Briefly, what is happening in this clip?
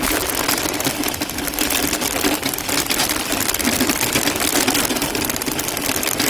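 A small motor vehicle rolling over a dirt and gravel road: a steady motor hum with rough tyre-on-gravel noise.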